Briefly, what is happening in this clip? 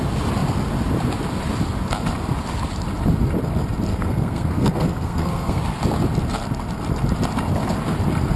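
Steady wind rumble on a handlebar-mounted GoPro camera's microphone while riding a bicycle, mixed with the noise of car traffic passing on the roadway alongside.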